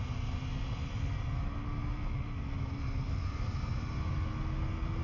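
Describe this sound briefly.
Motorcycle ridden at high speed: heavy wind rush over the microphone, with a KTM Duke 250's single-cylinder engine holding a steady high note that wavers slightly.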